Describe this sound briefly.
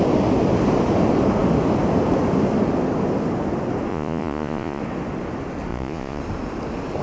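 Sea surf breaking and washing in over a flat rock and sand shore.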